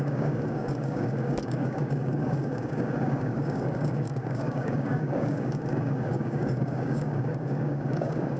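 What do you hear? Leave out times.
Steady rushing ride noise from a camera on a road bike moving in a pack of cyclists: wind on the microphone and tyres on asphalt, with a low steady hum underneath and a few sharp clicks.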